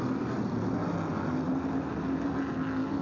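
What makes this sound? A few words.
race car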